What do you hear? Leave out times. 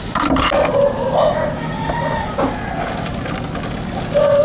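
Chickens calling repeatedly, a rooster crowing among them.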